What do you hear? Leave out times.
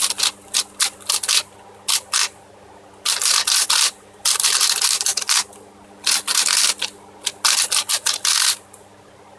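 YuXin Blue 4x4 speedcube being turned fast by hand: quick runs of plastic clicking and clacking as the layers snap round, broken by brief pauses between sequences. A faint steady hum sits underneath.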